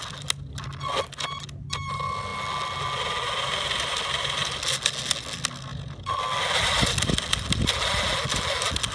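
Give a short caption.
GPToys S911 RC truck's electric motor and gears whining, the pitch rising and falling as the throttle is worked on and off, with tyres crunching over dirt, heard from the phone mounted on the truck.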